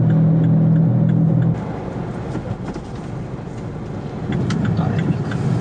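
Car engine and road noise heard from inside the cabin while driving. A steady low hum for about two seconds drops off suddenly, then the low running noise grows louder again near the end.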